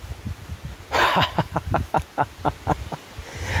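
Quick, rustling, crackling steps through leafy forest undergrowth, about six strokes a second for a couple of seconds, with wind rumbling on the microphone.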